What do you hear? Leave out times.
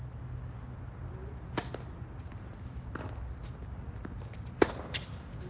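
Tennis rally on a hard court: sharp pops of the ball off the rackets and its bounces, about five of them.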